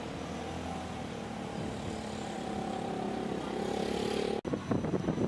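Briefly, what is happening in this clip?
Light-rail tram running along the street and into a station over steady road-traffic noise.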